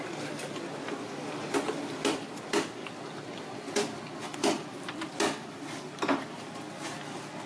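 A knife chopping onto a cutting board while a large fish is cut up: about seven sharp knocks at uneven intervals, some half a second apart, some over a second apart.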